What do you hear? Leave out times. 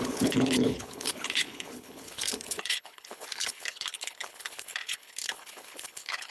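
Irregular clicks, clacks and knocks of wooden bar clamps being handled and tightened on a glued-up panel.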